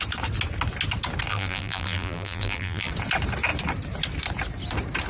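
Baby vervet monkeys suckling milk from bottle teats fixed to the wire of a feeding cage: faint, irregular quick clicks and smacks, several a second.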